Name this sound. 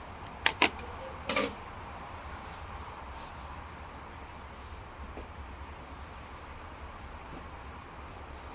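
high heels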